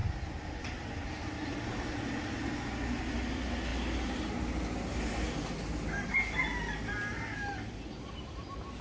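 A rooster crowing once, about two-thirds of the way in, over a steady low rumble.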